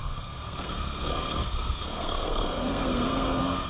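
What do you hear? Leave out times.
Motocross bikes riding, their engines revving up and down; several engine notes rise and fall over one another throughout.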